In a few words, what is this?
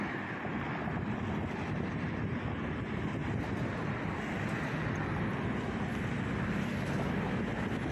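engine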